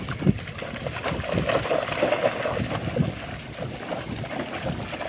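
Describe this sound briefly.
Dogs moving about close by.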